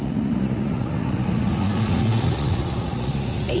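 A motor vehicle's engine running on the street, a steady low hum that holds for about two seconds and then fades a little.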